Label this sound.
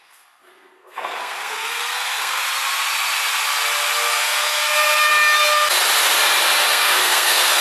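power tool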